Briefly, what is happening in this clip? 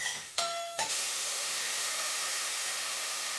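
Crushed garlic sizzling in hot oil in a stainless steel pot, with a spoon clinking against the pot as it is stirred.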